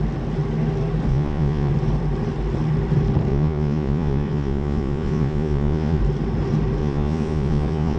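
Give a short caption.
Steady wind rushing over the microphone of a bike-mounted action camera on a road bike moving at about 40 km/h, loud and low.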